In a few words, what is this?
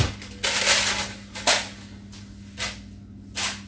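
paper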